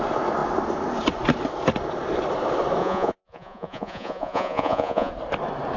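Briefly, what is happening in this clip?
Skateboard wheels rolling on a concrete skatepark surface, with several sharp clacks from the board.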